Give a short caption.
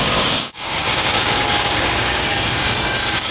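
Helicopter running on the ground just after landing: steady rotor and engine noise.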